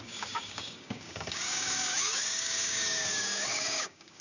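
Bosch cordless drill/driver driving a screw into a kayak's plastic U-channel: a few handling clicks, then the motor runs for about two and a half seconds, its whine rising in pitch partway through, and cuts off suddenly.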